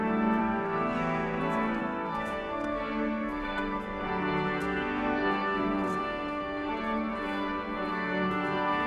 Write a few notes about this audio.
Pruebas de sonido del órgano del Monasterio de Leyre. Grabación binaural